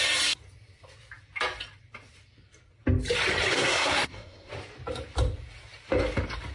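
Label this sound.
salad spinner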